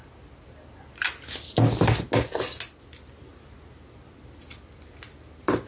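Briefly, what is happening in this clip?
Hands working at a craft table.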